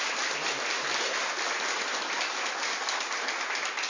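Audience applauding: a dense, steady round of many hands clapping that thins out and fades near the end.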